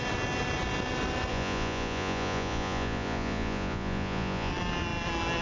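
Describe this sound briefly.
100cc two-stroke TaG kart engine running at race speed.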